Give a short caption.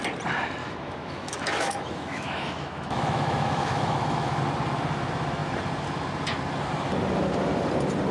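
Scattered metal knocks and clanks while a cargo net and steel cable are handled over a loaded trailer.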